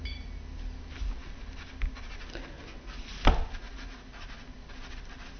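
Watercolor brush stroking and dabbing on paper in faint scratchy strokes, with one sharp tap about halfway through.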